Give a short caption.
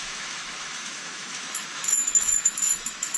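Steady rain falling.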